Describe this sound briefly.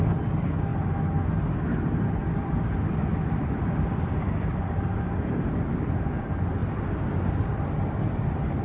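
Steady low drone of a cargo ship's engine and machinery carrying across harbour water, with several steady hums on top.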